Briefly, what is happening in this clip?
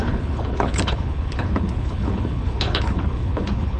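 Steel tie-down chain and load binder rattling and clanking as the chain is handled on the trailer deck.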